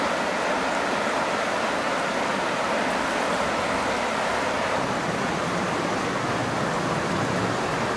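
Steady rushing of a small mountain creek's flowing water.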